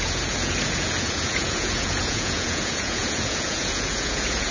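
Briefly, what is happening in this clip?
Shallow river running over a stony bed: a steady rush and babble of water close to the microphone.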